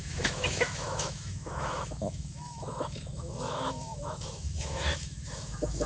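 Muscovy ducks mating: short, irregular calls from the birds with brief rustling bursts as the drake mounts the duck, over a low steady hum.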